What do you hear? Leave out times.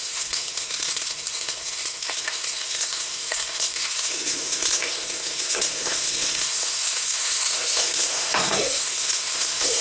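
Fried rice sizzling in a hot cast-iron skillet while a spatula stirs and turns it, with frequent irregular scrapes and knocks of the spatula against the pan.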